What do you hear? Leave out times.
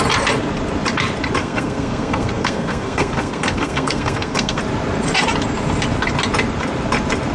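Hydraulic floor jack being pumped under the engine's oil pan on a wood block, lifting the engine to take the tension off the motor-mount bolt. A steady run of small mechanical clicks and creaks comes with each stroke.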